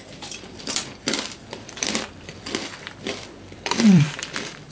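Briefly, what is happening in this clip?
A person chewing a mouthful of crunchy coated peanuts (NicNac's) close to the microphone, a series of irregular crunches.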